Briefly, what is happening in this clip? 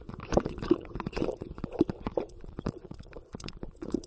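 Muffled underwater noise picked up by a camera held underwater by a swimming spearfisher. It is an uneven low rumble of water moving against the camera and the diver's movements, with scattered small clicks.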